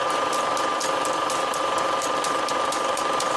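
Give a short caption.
Old film projector running.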